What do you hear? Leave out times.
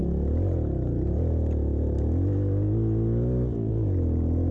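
Dirt bike engine running and revving up and down over and over with the throttle while riding a rough trail, heard close from the rider's helmet camera.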